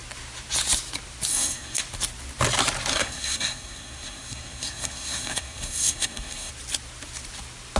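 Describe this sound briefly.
Hands handling trading cards and a clear plastic card holder.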